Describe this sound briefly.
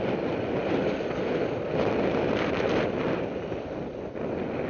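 Wind buffeting the microphone and mountain-bike tyres rolling over dirt and loose rock on a fast descent, with an occasional knock from the bike.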